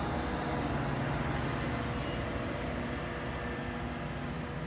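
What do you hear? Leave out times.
Farm machinery engine running at a steady speed, a constant droning hum.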